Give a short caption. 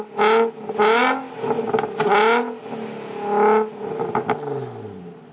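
Car engine revved in a series of sharp blips over a steady idle.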